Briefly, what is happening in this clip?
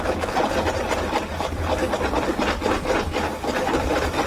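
Wire whisk stirring flour into batter in a metal bowl.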